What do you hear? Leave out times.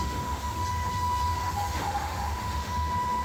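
Deep, steady rumble from the ride boat and its machinery as it moves through a tunnel.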